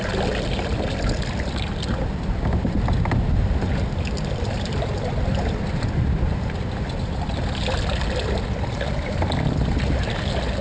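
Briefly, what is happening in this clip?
Water trickling and light splashing as a soaked life jacket is handled aboard a kayak, over a steady low rumble, with a few brief rustles.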